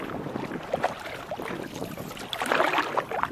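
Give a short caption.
Choppy water splashing around a Sportspal canoe.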